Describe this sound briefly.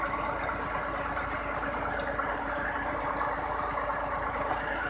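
Tube well engine running steadily, turning the pump through a flat belt and pulley.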